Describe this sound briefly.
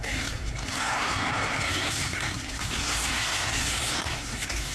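Cleaning products being worked into a paste in a container.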